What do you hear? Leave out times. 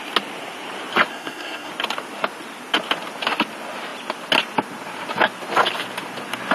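Irregular clicks and taps, about a dozen, as the fairing's panel flaps are pushed into their slots and the shell is handled.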